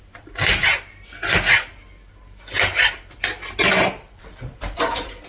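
Kitchen knife chopping a peeled white radish on a plastic cutting board: four sharp chops roughly a second apart, then a few lighter knocks near the end.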